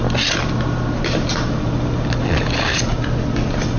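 Paper code cards being handled and swapped in the hand: a few soft, brief rustles and scrapes of card stock.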